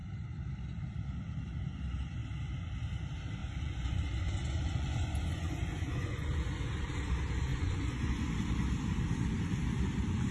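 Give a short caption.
Freight train of container wagons passing across open fields.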